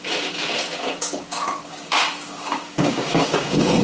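Light knocks and handling noises of children moving at a small plastic table and chairs, with one sharp knock about two seconds in and a few more near the end as the boy gets up from his chair.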